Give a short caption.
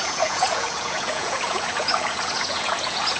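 Creek rapids: water running over rocks in a steady, splashing wash, with a few short high chirps over it now and then.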